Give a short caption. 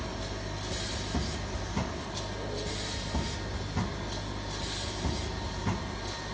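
Automatic vial filling, stoppering and capping machine running.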